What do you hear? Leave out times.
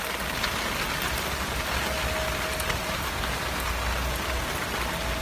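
A steady patter of falling water, like rain, with no speech.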